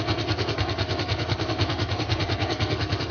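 Kamov Ka-52 attack helicopter in flight, its coaxial rotors beating with an even, fast pulse over the steady run of its turbine engines.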